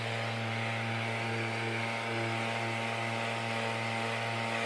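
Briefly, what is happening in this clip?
Festool Rotex RO 90 sander running steadily as it sands the edges of a wooden drawer front through a soft interface pad: an even motor hum with a higher whine over it.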